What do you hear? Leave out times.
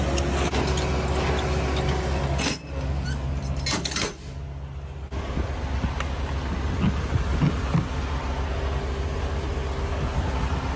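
Diesel semi truck idling steadily, with scattered knocks and clicks of hands working on the trailer gear.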